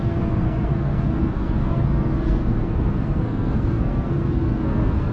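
Steady low rumble and hum of indoor market-hall ambience, even throughout with no sudden sounds.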